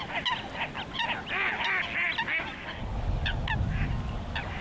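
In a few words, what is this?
goose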